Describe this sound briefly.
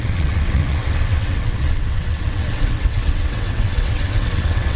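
Two GE P42DC Genesis diesel-electric locomotives heading an Amtrak passenger train, their engines running under power as the train approaches, with a deep steady rumble that grows as it draws near.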